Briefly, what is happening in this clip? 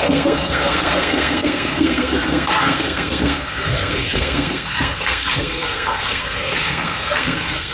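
Kitchen tap running into a stainless steel sink while hands rinse cut catfish pieces under the stream, the water splashing as it is worked.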